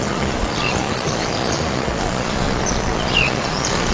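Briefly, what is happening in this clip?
Wind blowing across the microphone.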